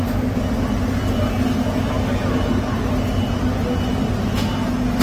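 Steady low mechanical drone with a faint high-pitched beep recurring every second or so, and a few sharp knocks near the end.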